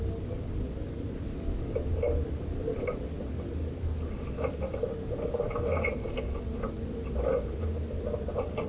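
Zebra dove (perkutut) cooing in short clusters of quick, low notes, over a steady low background rumble.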